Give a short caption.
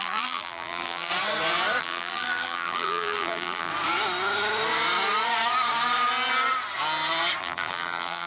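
Modified 30.5 cc two-stroke engine of an HPI Baja 5B SS 1/5-scale gas RC buggy being driven hard, revving up and down over and over.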